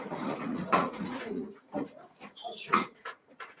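A roomful of students standing up from their desks: chairs scraping and knocking on the floor amid general shuffling, with sharp knocks about a second in and near three seconds, and a brief squeak just before the second knock.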